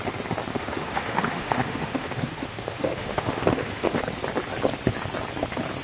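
Heavy rain pattering: a dense, irregular crackle of drops hitting surfaces.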